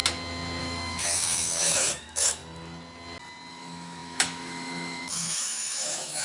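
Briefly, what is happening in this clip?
Homemade automatic bandsaw blade sharpener running: an electric chainsaw-sharpener grinding wheel whines steadily.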